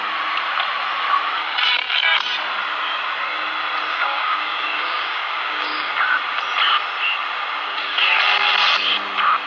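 Spirit box sweeping through radio stations: a steady static hiss with louder snatches of sound about one and a half seconds in and near the end, the last taken as a spirit answer of "thank you".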